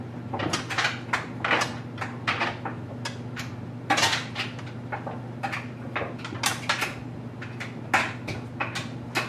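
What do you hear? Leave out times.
LG Mega Capacity clothes dryer running with a load of stuffed animals tumbling in its drum: a steady low hum under frequent, irregular knocks and clatters as the toys drop against the drum.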